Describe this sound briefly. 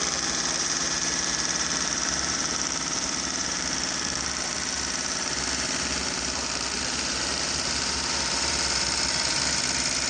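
Diesel engines of construction machinery (wheeled excavators and a loader) running steadily.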